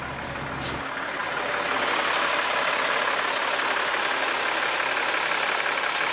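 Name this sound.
truck engine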